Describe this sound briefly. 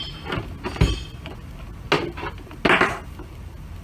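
Hands handling cables and a flat-screen computer monitor: a string of irregular clicks, knocks and rustles as a plug is worked at the back of the monitor and the screen is turned on its stand.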